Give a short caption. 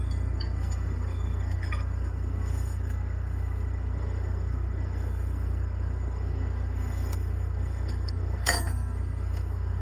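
Steel load-securing chain and hooks clinking and rattling as they are handled on a trailer deck, in scattered single clinks.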